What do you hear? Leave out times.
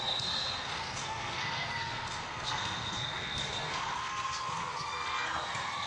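The noise of a large hall full of volleyball courts: many players' and spectators' voices calling and chattering, with volleyballs being struck and bouncing on the hard court floors again and again.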